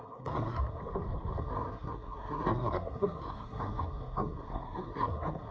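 Wind buffeting the microphone on an open fishing boat, with water washing against the hull. It starts abruptly about half a second in and carries a heavy low rumble.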